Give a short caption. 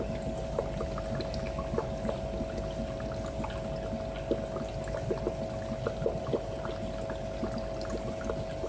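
Aquarium filter running: water pouring and trickling steadily, with a steady hum and scattered small ticks throughout.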